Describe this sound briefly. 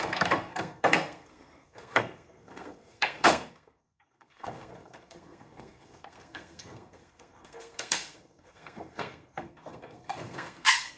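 Irregular knocks, clicks and clatter of objects being handled, in clusters with short pauses between, under a faint steady high tone.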